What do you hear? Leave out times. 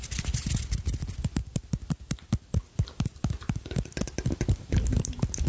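ASMR trigger sounds made close to the microphone.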